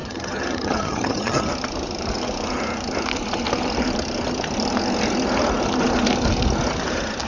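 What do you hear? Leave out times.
Mountain bike riding down a dirt trail: a steady rushing noise of tyres rolling over packed dirt.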